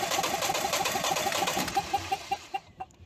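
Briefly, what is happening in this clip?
Generac standby generator's natural-gas engine being turned over by its starter in rapid, even strokes without catching.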